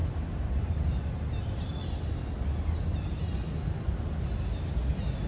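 Steady low outdoor rumble, with faint short high-pitched chirping calls repeating from about a second in.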